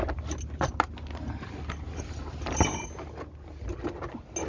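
Small metal objects clinking and jingling amid scuffing and handling noise, with one louder ringing clink about three seconds in.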